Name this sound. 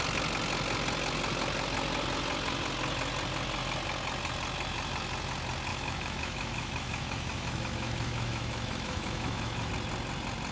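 diesel engine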